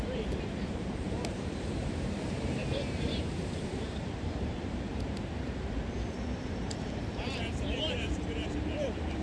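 Players' shouts and calls from across an outdoor field, over a steady low rumble.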